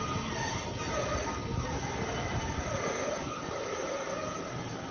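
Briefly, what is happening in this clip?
Large engine lathe running under load while facing a big steel plate: the machine and its drive run steadily as the cutting tool scrapes across the spinning steel face, with a wavering metallic whine over the mechanical noise.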